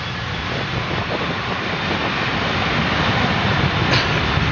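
Boeing 737-700's CFM56-7B jet engines running as the airliner rolls along the runway, a steady rushing noise with a low rumble that grows gradually louder.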